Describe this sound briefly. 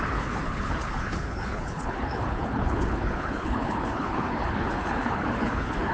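Steady road traffic noise: cars on the roads around a flyover junction.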